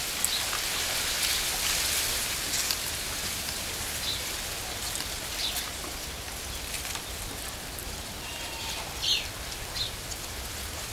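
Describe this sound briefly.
Steady rain-like hiss of a nature ambience, with short bird chirps here and there.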